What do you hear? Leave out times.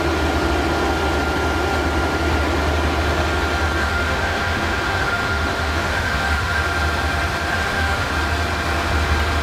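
Small induction heater running steadily while it heats a graphite crucible of bronze to melting: a constant hiss with a high steady whine and a low hum underneath.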